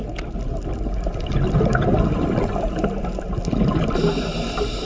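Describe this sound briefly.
Scuba diver breathing through a regulator underwater.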